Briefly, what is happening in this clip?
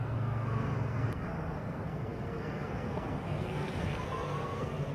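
Zero electric police motorcycle riding by, with tyre and wind rush and a faint electric motor whine rising and falling in pitch, over a steady low hum.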